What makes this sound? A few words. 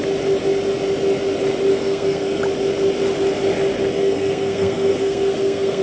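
hum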